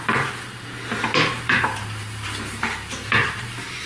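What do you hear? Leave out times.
Scattered knocks and clicks of a router and wooden jig being handled and set up on a workbench, the router not yet running, over a faint low steady hum.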